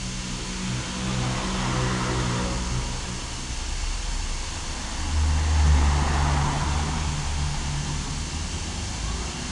Av. R.Poincaré, Aix-en-Provence, Fr. - buzzing gas station
hum of a sort of gas station at Avenue Raimond Poincaré, silence after traffic...
(Sony PCM D50, EM172)